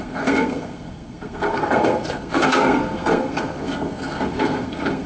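A screwdriver working a screw on a small metal bracket on a sheet-metal heater cabinet: irregular metallic clicks, scrapes and light knocks, the loudest knock about two and a half seconds in.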